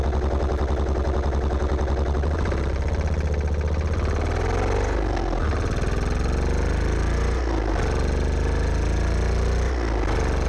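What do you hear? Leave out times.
Yamaha SR400's single-cylinder engine running.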